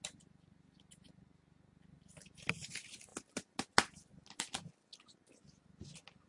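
Trading cards being handled and sorted: faint rustles and light clicks, with a louder stretch of rustling and sharp clicks from about two to four and a half seconds in.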